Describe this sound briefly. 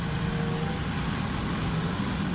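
The diesel engine of a Komatsu HD1500 mining haul truck running steadily as the truck rolls slowly past, a low-pitched drone.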